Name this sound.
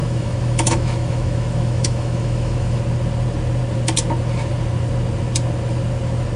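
keyboard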